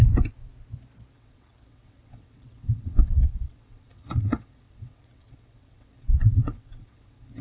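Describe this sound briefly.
Computer mouse clicking irregularly, about a dozen clicks, some with a duller knock, as files are selected and dragged.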